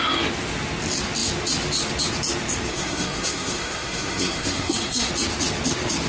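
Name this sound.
safety razor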